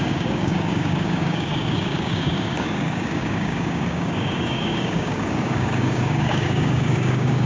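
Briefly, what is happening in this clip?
Road traffic at a busy junction: vehicle engines running past.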